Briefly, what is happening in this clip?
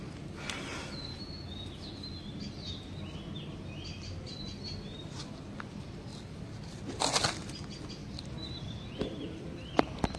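Small birds chirping on and off in short high calls.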